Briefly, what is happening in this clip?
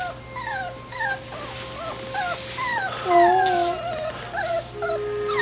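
Newborn puppy squeaking just after birth.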